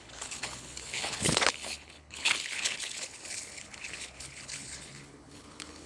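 Dry leaves and twigs crunching and rustling in irregular bursts as someone moves among lemon tree branches, with the loudest crunches about one and a half seconds in and again shortly after.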